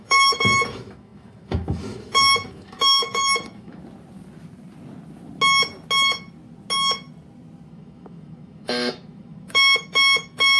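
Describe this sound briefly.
Bounty Hunter metal detector beeping, pretty loud: short high beeps in ones, pairs and threes at uneven intervals.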